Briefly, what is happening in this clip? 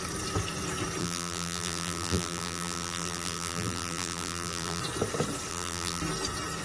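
Tap water running steadily into a stainless steel kitchen sink as fish is rinsed under it.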